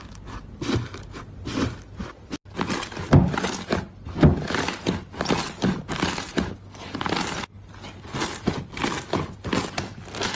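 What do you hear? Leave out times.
Slime being pressed and squeezed by hand: dense crackling and popping with many sharp clicks, changing character at several cuts between clips.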